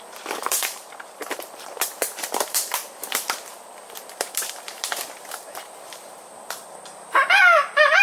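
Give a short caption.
Dry sticks and dead branches snapping and crackling underfoot as someone runs and scrambles through brush, in irregular sharp cracks.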